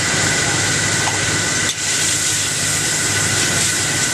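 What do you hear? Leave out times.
Gas wok burner running at full flame, a steady rushing noise with a faint high whistle, under a wok of shrimp frying in oil.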